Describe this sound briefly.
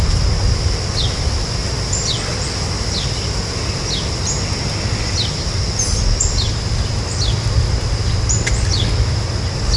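Outdoor insect sound.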